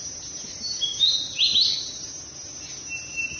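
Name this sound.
insects and birds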